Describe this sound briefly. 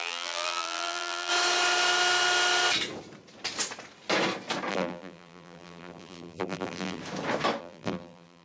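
Snips clicking as they trim the steel repair panel.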